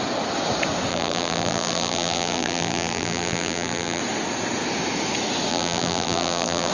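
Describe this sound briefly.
Steady rush of a shallow mountain river running fast over a stony bed and small rapids.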